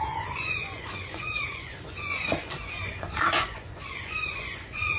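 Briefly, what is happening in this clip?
A dusk chorus of birds calling, many short chirps repeating and overlapping as the birds settle to roost at nightfall.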